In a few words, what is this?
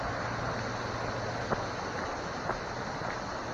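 footsteps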